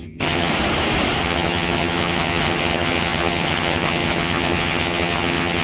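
Steady, even rushing of water that cuts in abruptly under half a second in and holds unchanged.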